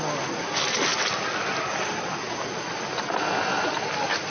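Forest ambience: a steady high-pitched insect whine over a soft background hiss, with a few short sharp clicks or snaps.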